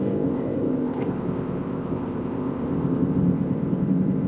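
Turbocharged 1JZ-GTE inline-six of a Toyota Chaser Tourer V, heard from inside the car while driving. It pulls with a rising note for about a second, then eases off into engine and road rumble, and settles into a steady drone near the end.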